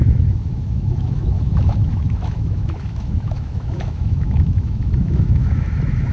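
Wind rumbling on the microphone out on open water, with a few faint knocks and a brief faint high buzz near the end.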